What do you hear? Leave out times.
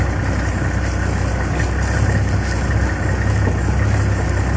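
Safari game-drive vehicle's engine running steadily, a low drone heard from on board as the vehicle moves.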